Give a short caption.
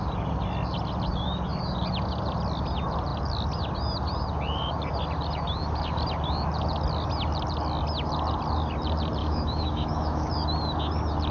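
A dense chorus of many small birds chirping without a break, over a low steady hum.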